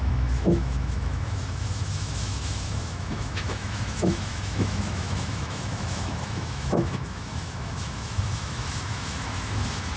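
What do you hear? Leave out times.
A cloth rag rubbing stain into a wooden tabletop, with a few light knocks.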